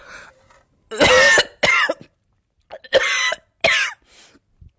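A woman coughing and letting out short pained exclamations in a string of about five bursts, the loudest about one and a half seconds in, as she reacts to a mouthful of strong sea-salt water.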